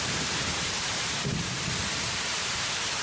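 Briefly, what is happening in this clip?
Rain falling steadily, a constant even hiss.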